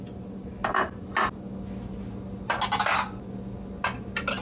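Ceramic baking dishes knocking and clinking against each other as they are stacked into a kitchen drawer. Two knocks come about a second in, a quick run of clinks around three seconds, and a few more near the end.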